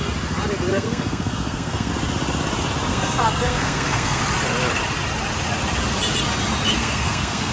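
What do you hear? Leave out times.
Road traffic: a steady motor-vehicle engine rumble.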